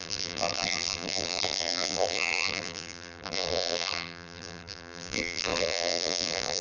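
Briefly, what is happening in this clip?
Metal measuring teaspoon scraping and clinking in a can of baking powder as it scoops out the powder, in several short bursts.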